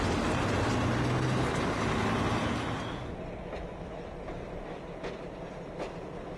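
Freight train cars, including a track-maintenance machine, rolling past close by: a loud, steady rumble of wheels on rail. About three seconds in it cuts off sharply to the fainter sound of a distant train approaching, with a few separate clicks of wheels over the rail.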